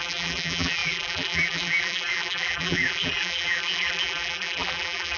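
A bird singing a quick run of about eight short, rising-and-falling notes, about three a second, from a little under one and a half seconds in until about halfway through, over a steady high insect chorus.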